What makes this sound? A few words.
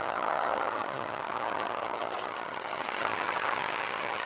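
jet engine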